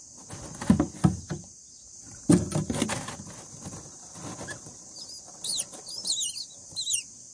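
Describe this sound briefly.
Common myna nestlings begging with rapid, high-pitched cheeps while the adult feeds them at the nest.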